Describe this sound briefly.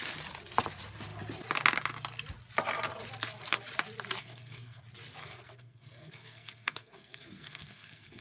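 Plastic bubble wrap crinkling and rustling as it is pulled out of a cardboard box and peeled off oval trays, with scattered sharp taps from the handling.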